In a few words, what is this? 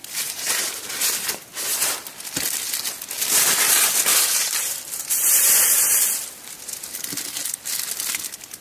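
rustling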